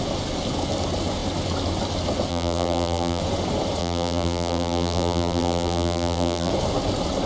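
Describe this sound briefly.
Steady heavy rain, an even hiss with a low rumble underneath.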